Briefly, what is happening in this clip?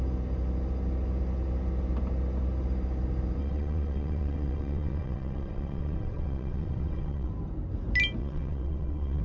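A van being driven on the road, heard from inside the cabin: steady engine and road rumble.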